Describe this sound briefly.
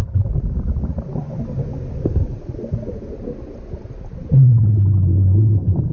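Scuba diver breathing through a regulator, picked up underwater by the camera.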